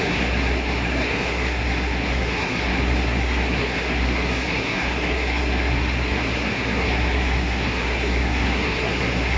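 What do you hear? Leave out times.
Steady rushing noise of a ship under way, its engine and churning wake blending into one roar.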